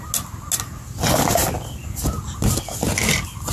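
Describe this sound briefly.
Plastic toy kitchen pieces clicking and knocking as a toddler handles a toy cucumber and knife.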